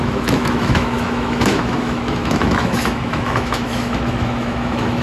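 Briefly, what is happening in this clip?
Old wooden floorboards creaking and knocking irregularly under footsteps, over a steady low hum. The creaking is the sign of the building's age.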